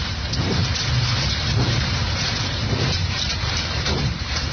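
Heavy rain pelting a moving car's windshield and body, heard from inside the cabin as a dense, crackling hiss over the low rumble of the car and road.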